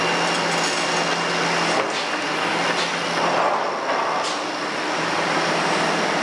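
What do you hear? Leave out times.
Kobelco 350 excavator's diesel engine running steadily under hydraulic load as it digs into a demolition debris pile, with a few short knocks and clatters of debris against the bucket.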